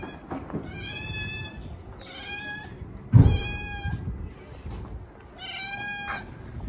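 Kittens meowing: about six short, high-pitched calls in turn, with a low thump about halfway through.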